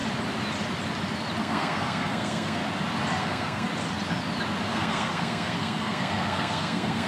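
Steady outdoor background noise with faint, high bird chirps repeating about once or twice a second.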